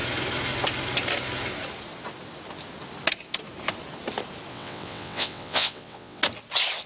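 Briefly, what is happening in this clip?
Sports car engine running as the car pulls up, its pitch dropping as it slows.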